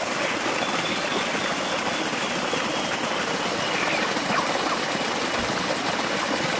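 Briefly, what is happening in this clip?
Steady rushing of flowing water, like a small stream, with a few faint high calls over it now and then.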